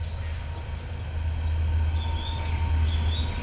Moorlinse, Buch, Berlin - spring evening ambience /w S-Bahn
Moorlinse pond, late spring evening ambience, S-Bahn trains passing by very near
(Sony PCM D50, DPA4060)
Berlin, Germany, June 2020